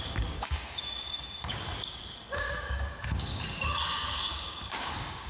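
Badminton rally: sharp cracks of rackets striking the shuttlecock, four or so about a second apart, with athletic shoes squeaking on the wooden court and the thud of footfalls.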